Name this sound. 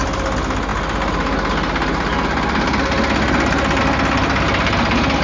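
tractor engine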